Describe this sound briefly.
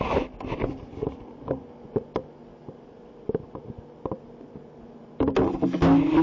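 Handling noise picked up by a keychain video camera's own microphone inside a plastic caulking-tube shell: scattered clicks, knocks and two short scrapes as the tube is moved into the air cannon's plastic barrel.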